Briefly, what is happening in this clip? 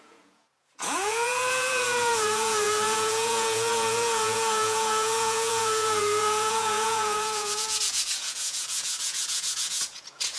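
Hand sanding a flat metal book-press plate with sandpaper.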